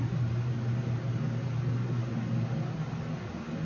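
Electric air fryer preheating at 200 °C, its fan and heater running with a steady low hum that eases slightly near the end.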